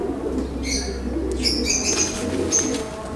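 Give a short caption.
Pigeons cooing, a continuous low murmur.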